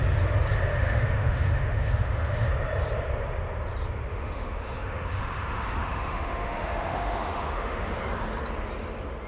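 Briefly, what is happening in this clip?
Boeing 767-200ER's twin turbofan engines at takeoff thrust, a steady jet roar with a deep rumble as the airliner rolls, lifts off and climbs away.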